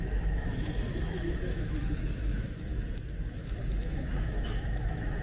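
Steady low rumble of restaurant background noise with a thin steady whine, faint voices of other diners and a few light clicks.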